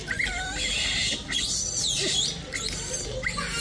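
Gray langurs making short, high squeaky calls and chirps, scattered and overlapping, while they crowd round food.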